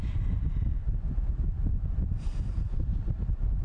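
Steady low rumble inside a car's cabin, with a short hiss a little past halfway.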